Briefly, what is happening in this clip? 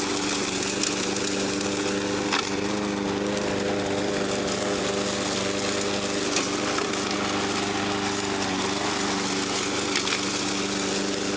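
Troy-Bilt TB360 walk-behind mower's engine running at a steady speed under load while it side-discharges through dry leaves. A few sharp ticks come from twigs and debris struck by the blade.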